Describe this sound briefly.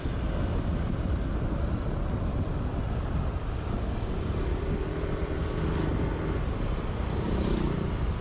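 Motor vehicle on the move: steady engine and road noise.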